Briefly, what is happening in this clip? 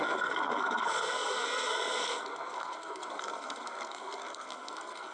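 Scuba regulator breathing heard underwater.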